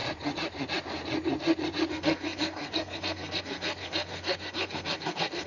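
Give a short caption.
Folding hand saw cutting through a thin branch in quick, even back-and-forth strokes.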